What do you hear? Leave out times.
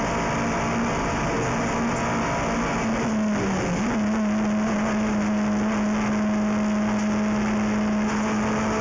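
Renault Clio III Cup race car's 2.0-litre four-cylinder engine at full throttle, heard loud from inside the cockpit. It runs near the top of its revs.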